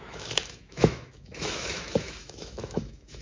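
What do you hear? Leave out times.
Sulcata tortoise eating, biting and tearing at its food with irregular clicks and crunches, a few sharper snaps standing out.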